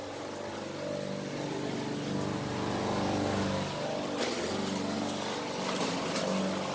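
An engine running steadily, its low hum wavering slightly in pitch.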